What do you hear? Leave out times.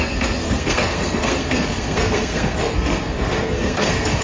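Diesel locomotive hauling passenger cars approaches and passes.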